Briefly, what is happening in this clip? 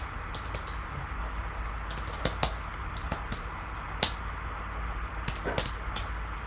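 Computer keyboard keystrokes: faint, sharp clicks in short irregular bursts of typing with pauses between, as terminal commands are typed.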